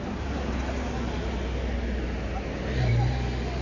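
Murmur of a large seated crowd of students over a steady low rumble, which swells briefly into a louder low hum about three seconds in.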